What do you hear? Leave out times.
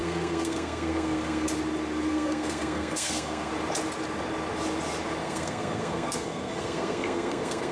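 Passenger train cars rolling slowly past in the rain: a steady hiss with scattered sharp clicks. Past the midpoint a diesel locomotive engine's low drone with a steady hum comes in and holds.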